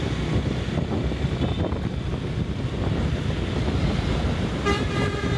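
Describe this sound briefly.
Road and traffic noise heard from a motorbike riding at speed, with wind buffeting the microphone.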